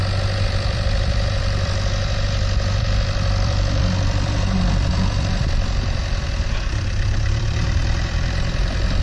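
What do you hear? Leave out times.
Backhoe loader's diesel engine running steadily as the machine drives and moves soil.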